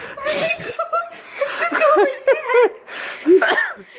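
A girl laughing in several breathy bursts, her voice breaking into short high wavering sounds between them.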